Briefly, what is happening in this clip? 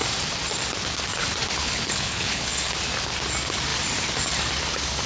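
Food sizzling and crackling in an oiled frying pan, a steady dense crackle of fine pops.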